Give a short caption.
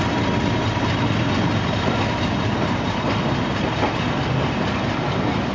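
British Rail Class 50 diesel locomotive and its train of coaches running beside the platform.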